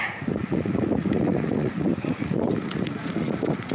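Wind buffeting the microphone of a camera carried on a bicycle moving fast along an asphalt road: an uneven, gusty rumble.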